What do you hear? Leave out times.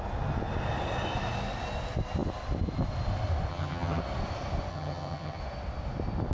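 Wind rushing and buffeting over the microphone of a moving bike-mounted camera, with a steady rumble of road noise.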